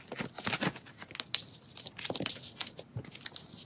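Photocards being slid out of and pushed into the clear plastic pockets of a binder page: an irregular run of soft crinkles, rustles and light clicks.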